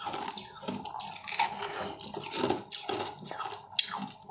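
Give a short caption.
Close-up eating of a frozen yellow fruit jelly: dense, irregular crackling and wet crunching as the icy jelly is bitten, chewed and squeezed, with squishy, dripping sounds.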